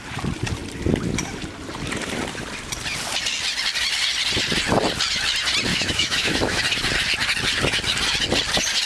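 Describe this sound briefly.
A flock of gulls calling continuously in a dense, high-pitched squealing din as they mob the water for food, with other waterbirds among them.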